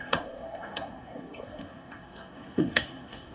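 Plastic serving spoon scooping creamy fruit salad from a glass bowl into a small bowl, with a sharp clink about a third of a second in and two more close together near the three-second mark. Two short wavering squeaks come in the first two seconds.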